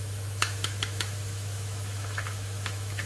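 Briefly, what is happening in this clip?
Metal slotted spoon and wooden spatula clacking as fried peanuts are scooped from the pan and tipped into a plastic colander to drain.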